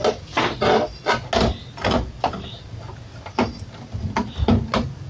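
Irregular clicks and knocks from a circuit board and its wires being handled against the sheet-metal chassis of a Konzert AV-502 amplifier. They come in two clusters, the first from the start and the second about three and a half seconds in, over a faint steady low hum.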